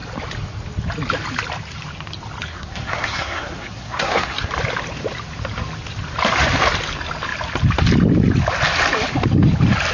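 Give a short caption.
Splashing and sloshing of hands and feet in shallow muddy water over a steady low hum from a small petrol water pump engine.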